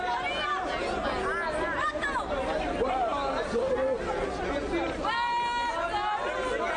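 Crowd chatter: many people talking at once, tightly packed. About five seconds in, one voice rises loud and high above the rest for under a second.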